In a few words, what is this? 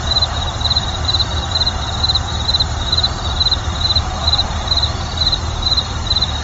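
cricket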